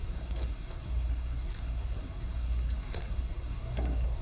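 Sound picked up by a GoPro in its underwater housing while a hard-bodied fishing lure with treble hooks is moved in a tub of water: a steady low hum with a handful of light, irregular clicks.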